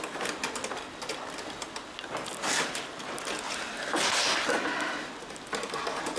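Small handling noises of screwdriver and wire work at a plastic terminal block: scattered scrapes and clicks, with the loudest rasp about four seconds in.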